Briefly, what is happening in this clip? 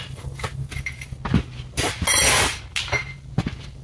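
Scattered light metal clicks and knocks of a Ford 9-inch differential carrier being set into its third-member case and parts handled on a workbench.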